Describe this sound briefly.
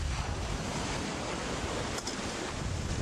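Sea surf breaking and washing around shore rocks in a steady rush.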